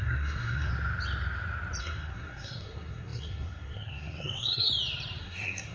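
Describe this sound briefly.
Small birds chirping in short calls.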